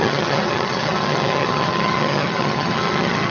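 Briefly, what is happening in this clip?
Chencan four-spindle rotary CNC router running as its router spindles carve wooden cabriole legs: steady machine noise with a constant low hum.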